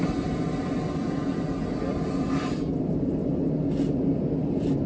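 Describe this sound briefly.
Steady airliner cabin drone heard inside the aircraft lavatory, with two stretches of rushing hiss.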